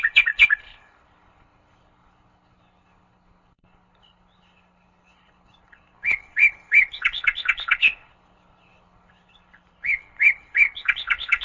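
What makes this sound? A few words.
bird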